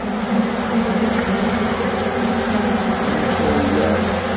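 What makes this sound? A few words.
bees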